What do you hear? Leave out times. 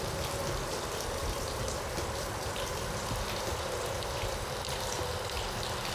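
Scattered light clicks of small plastic parts and screws being handled and fitted on an outboard's powerhead, over a steady rushing background noise.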